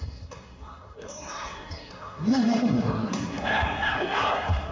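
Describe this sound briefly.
Basketball bouncing on a hardwood gym floor as players dribble, the knocks echoing in the large hall.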